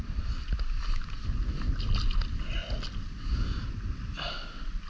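Wind rumbling on the microphone, with irregular water splashing from a hooked sea trout being played at the surface close to the bank.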